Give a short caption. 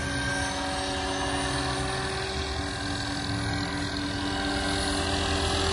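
Roban 800-size UH-1D Huey scale RC helicopter, electric-powered, flying: a steady hum and whine from its motor and rotor.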